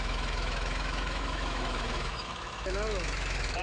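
Tractor diesel engine running steadily with a regular low pulse as the tractor pushes soil with its front blade, easing briefly a little past two seconds in.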